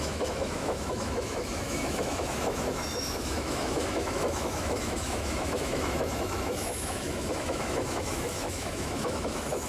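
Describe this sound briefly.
Long coal train of steel open hopper wagons rolling past, a steady noise of steel wheels running on the rails that keeps up without a break.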